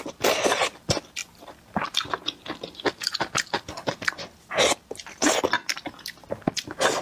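Close-miked eating of pickled cabbage fish soup: a loud breathy slurp as a chopstick-load of pickled greens goes into the mouth, then wet chewing with many short sharp clicks. Two more breathy slurps come about four and a half and six and a half seconds in.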